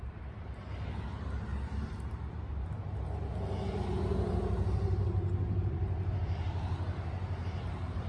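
A motor vehicle passing by: a low engine rumble that swells about halfway through and then fades.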